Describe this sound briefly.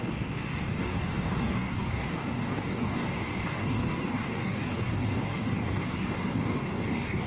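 Passenger train running past on the track: a steady rumble with high whining tones held above it.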